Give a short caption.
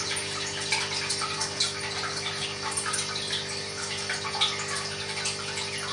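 Running water trickling and dripping, with small irregular ticks, over a steady low electrical hum.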